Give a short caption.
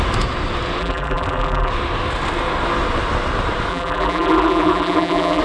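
Steady road and traffic noise heard from a moving bicycle, a continuous rumble with motor vehicles around.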